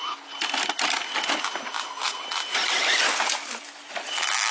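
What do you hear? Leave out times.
Electric motors and gearboxes of radio-controlled off-road trucks whining in stops and starts, with tyres spinning and scrabbling in loose dirt as a truck climbs a slope.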